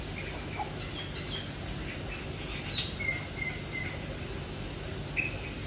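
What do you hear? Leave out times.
Birds calling.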